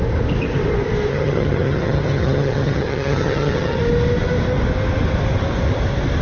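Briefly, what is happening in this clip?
Electric go-kart's motor whining as the kart is driven hard.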